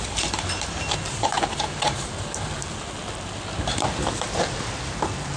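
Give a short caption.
A spoon scraping and tapping thick sour cream out of a plastic tub: a handful of separate soft clicks and knocks, spaced apart.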